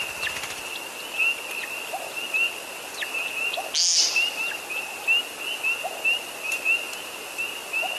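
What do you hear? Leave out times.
Recording of an American woodcock's sky dance.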